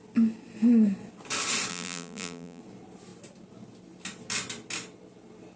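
A couple of brief hums from a person, then a breathy exhalation. A few short clicks follow about four seconds in.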